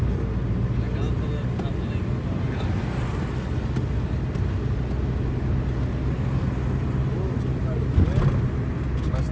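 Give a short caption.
Car driving along a wet road, heard from inside the cabin: a steady low engine drone with tyre and road noise.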